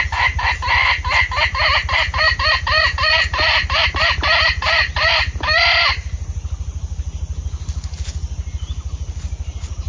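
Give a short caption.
Wild jungle chicken hen clucking in a quick run.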